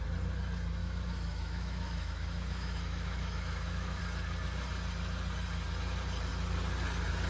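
Engine of a small Suzuki 650 kg truck idling steadily.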